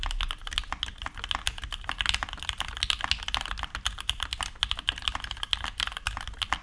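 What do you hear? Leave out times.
Steady fast typing on a custom mechanical keyboard, a TGR Jane V2 with an aluminium case and full aluminium plate, lubed linear "Minks" switches (Gateron Giant stem, Milky top, Ink bottom) and Cherry G81-3077 keycaps.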